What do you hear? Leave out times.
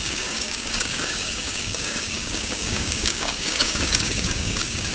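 Mountain bike riding down a dirt singletrack.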